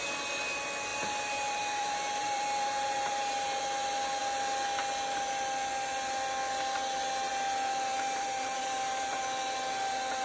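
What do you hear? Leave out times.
Handheld vacuum cleaner running steadily, a high motor whine over a rush of air, as it sucks dust off a roaster's metal intake fan screen.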